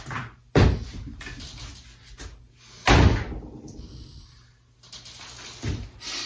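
Wooden knocks as a log round is handled on a chopping block, and one loud chop of a True Temper Kelly Perfect double-bit axe biting into the wood a little past two and a half seconds in.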